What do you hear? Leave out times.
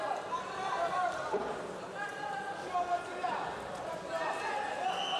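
Several people's voices in a large hall, calling and shouting over one another with no clear words, while a wrestling bout goes on.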